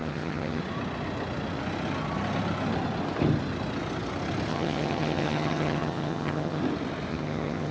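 Motor-driven French civil alert siren, a multi-horn rooftop unit, heard faintly as a thin gliding tone under a steady rush of noise.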